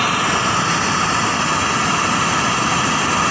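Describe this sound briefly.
Steady hiss of white-noise static from a smartphone ghost-box app, played through the phone's speaker.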